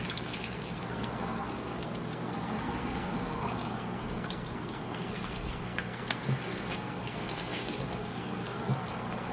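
Steady hiss over a low hum, with scattered faint ticks and a few light knocks, the sharpest right at the start.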